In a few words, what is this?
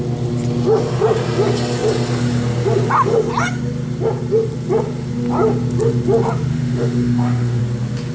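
dog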